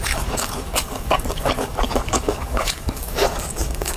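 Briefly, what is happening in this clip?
Crunching bites and chewing of crispy glazed fried chicken: a quick, irregular run of sharp crackles.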